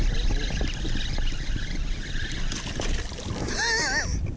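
Spinning reel being cranked to bring in a small bass, under a steady rush of wind on the microphone and water noise, with light irregular ticks. Near the end comes a short wavering whistle-like sound, then a brief burst of noise.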